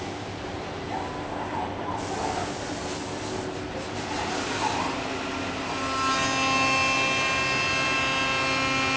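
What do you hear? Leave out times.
Bacci Master-Win 5-axis CNC working centre machining solid wood.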